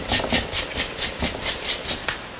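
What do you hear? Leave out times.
Paintbrush scrubbed rapidly on canvas drop cloth.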